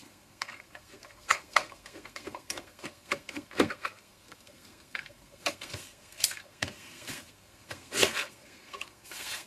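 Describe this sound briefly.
Screws being worked out of the sides of an aluminium Mac Pro optical drive caddy: scattered sharp metallic clicks and ticks.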